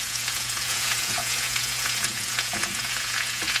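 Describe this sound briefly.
Beef steaks frying in butter in a nonstick pan, sizzling steadily, with a few sharp clicks and knocks as food is turned and added to the pan, over a steady low hum.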